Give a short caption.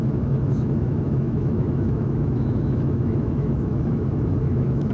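Steady engine and airflow noise heard inside the cabin of an Airbus A330-200 airliner powered by Rolls-Royce Trent 700 turbofans: a constant low hum with no change in pitch or level.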